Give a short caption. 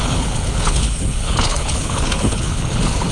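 Mountain bike rolling fast down dry dirt singletrack: wind rumbling on the microphone over tyre noise on the dirt, with occasional clicks and rattles from the bike.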